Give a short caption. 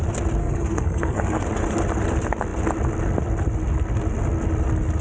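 Fat-tire electric bike riding on a gravel road: the tires crunch over loose stones in many small clicks, wind rumbles on the microphone, and the hub motor gives a steady whine.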